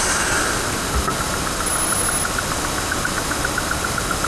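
Steady hiss with one sharp click about a second in, as fine nichrome and silver wire are touched together in a small homemade spot-welding rig. Faint quick ticking, about five a second, follows in the second half.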